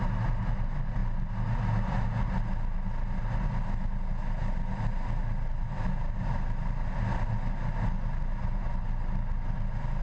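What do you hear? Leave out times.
Honda Gold Wing GL1800's flat-six engine running steadily at highway cruising speed, mixed with steady wind and road noise on a bike-mounted camera.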